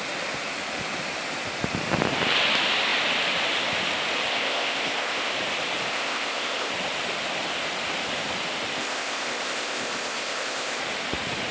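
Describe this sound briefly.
Oslava river water rushing steadily, an even noise without tones.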